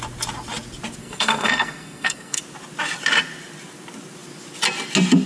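Short clicks and scraping metal clatter as a loosened metal cover plate is worked out by hand from behind the exhaust bracket, with the loudest clatter near the end.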